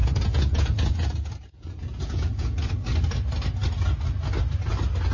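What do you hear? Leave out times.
Freshly built Ford 5.0L V8 in a Fox-body Mustang GT running loud and steady with a rapid pulsing exhaust note, newly got running for the first time.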